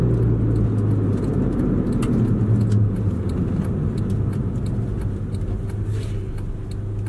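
Inside the cabin of a moving 1997 Honda Civic: its four-cylinder engine running steadily over tyre and road noise, a little quieter in the second half, with scattered light clicks and jingles.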